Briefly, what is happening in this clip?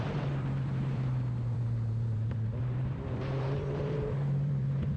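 Yamaha MT-09's three-cylinder engine running through an M4 aftermarket exhaust while riding. The note rises and falls with throttle and gear changes.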